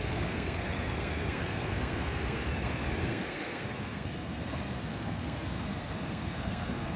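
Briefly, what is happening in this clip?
Waterfall in flood after heavy rain: a continuous heavy rush of muddy floodwater pouring down rock cascades.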